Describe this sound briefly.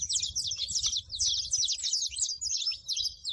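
A flock of saffron finches chirping constantly while feeding, many short high calls overlapping with no break.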